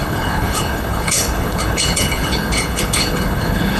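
Light metallic clicks and clinks, about six in all, the loudest a little over a second in, as a metal EGT probe is slid down into its compression fitting on an exhaust manifold.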